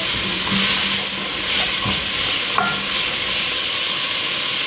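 Diced carrots and celery sizzling steadily in hot olive oil in an enameled pot while being stirred with a wooden spoon, with a single sharp tap about three seconds in.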